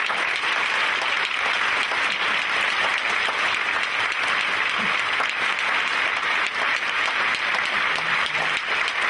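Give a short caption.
Large theatre audience applauding, a dense, steady clapping for a ballet curtain call.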